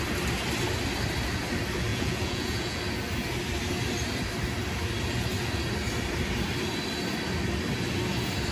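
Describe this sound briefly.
Freight train of tank cars rolling past.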